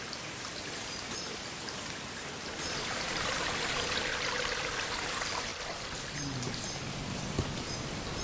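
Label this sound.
stream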